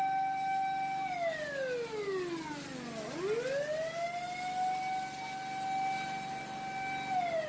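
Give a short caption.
Fire truck siren in a slow wail.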